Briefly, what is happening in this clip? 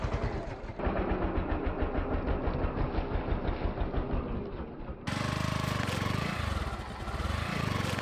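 Motorcycle engine running with a fast, even exhaust pulse while its tyre rolls over and crushes objects. In the last part come several sharp pops and cracks as things burst under the tyre.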